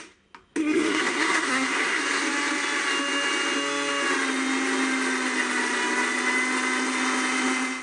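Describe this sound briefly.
Countertop blender chopping basil leaves with olive oil into pesto.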